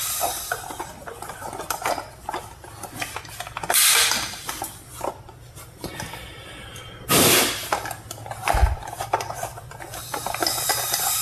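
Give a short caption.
A Quickfire trigger-start torch being triggered over and over and failing to stay lit.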